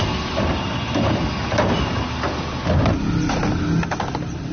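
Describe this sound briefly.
Front-loading garbage truck with an automated cart-tipping arm: the diesel engine runs and the hydraulics work as the arm lifts and tips a wheeled trash cart.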